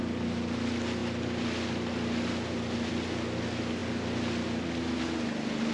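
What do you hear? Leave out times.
Sea-Doo personal watercraft engine running at cruising speed over the rush of water.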